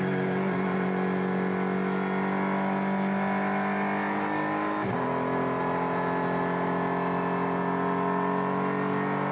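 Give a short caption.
Honda NSX GT3's twin-turbo V6 at racing speed, heard from inside the cockpit. The pitch climbs through each gear and steps down at every gearshift.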